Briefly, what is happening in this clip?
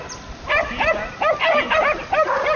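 Kelpie puppies yapping in quick runs of short, high barks.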